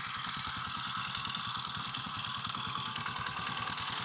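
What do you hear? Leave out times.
Walk-behind hand tractor's engine running steadily under load as it hoes through rice-field mud.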